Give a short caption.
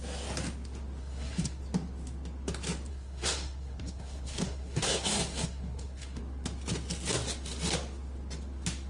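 A taped cardboard shipping box being handled and opened, with irregular clicks, scrapes and rustles of cardboard and tape. A steady low hum runs underneath.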